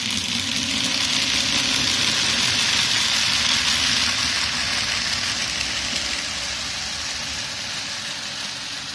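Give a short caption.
An N-gauge model train runs past over a steady hiss.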